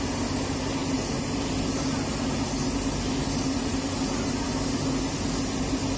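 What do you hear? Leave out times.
Komatsu PC200-8 excavator's diesel engine running steadily at a constant speed, a low, even drone with no revving.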